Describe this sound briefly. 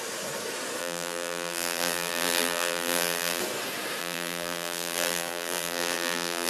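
Gas cutting torch hissing steadily while cutting through the car body's steel.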